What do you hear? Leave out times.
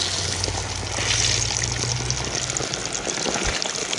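White perch frying in hot grease: a steady sizzle that swells now and then.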